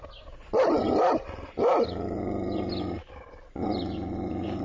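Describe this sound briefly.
Kangal shepherd dog barking angrily: deep barks repeated in quick runs of several at a time with short pauses between, continuing throughout.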